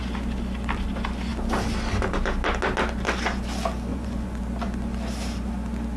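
Paper pages of a picture book being turned by hand: a short run of rustles and crisp flicks about two to three and a half seconds in, over a steady low hum.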